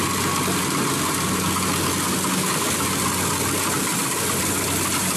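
Kubota DC-70 combine harvester's diesel engine running steadily as the machine cuts rice in a wet paddy, a constant low hum with mechanical clatter over it.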